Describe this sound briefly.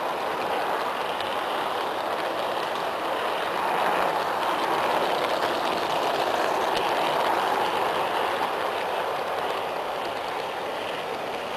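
Garden-scale model train rolling along its track, heard from on board. A steady rolling rattle of wheels on the rails swells a little at times.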